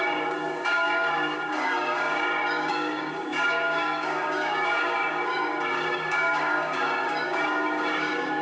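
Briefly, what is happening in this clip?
Five swinging bronze church bells of the cathedral's six-bell peal in E-flat ringing together in a festive full peal ('distesa'), strokes overlapping continuously into a dense, unbroken clangour.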